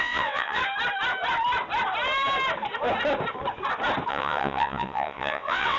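Women's high-pitched excited laughter and squeals, wavering and broken into quick bursts.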